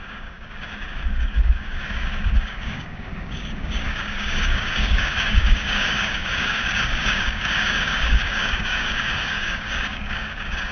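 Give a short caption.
Wind buffeting the microphone of a camera worn by a rider on a moving bicycle.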